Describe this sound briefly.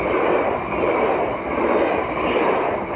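NS double-deck electric passenger train passing a level crossing at speed.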